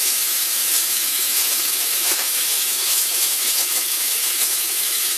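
Bacon-wrapped steak sizzling in a cast iron skillet: a steady hiss with small scattered pops of fat.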